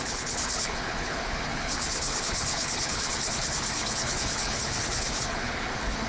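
Sandpaper rubbed back and forth in quick strokes over the thin metal contact of a horn button, scrubbing the contact clean. The scratching stops briefly twice.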